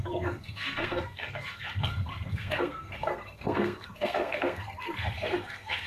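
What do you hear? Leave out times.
Spatula stirring and scraping a thick masala paste around a metal pan as it fries in oil: quick, irregular scrapes over a soft sizzle.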